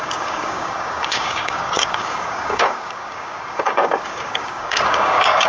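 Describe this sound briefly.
Irregular sharp clicks and knocks of hand tools and a twist drill bit being picked up and handled among tools on a truck bed mat.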